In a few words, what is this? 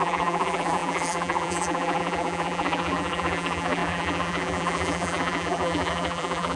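boat engine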